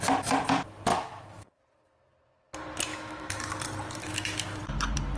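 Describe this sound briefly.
Vegetable peeler scraping the skin off a lotus root in about seven quick strokes.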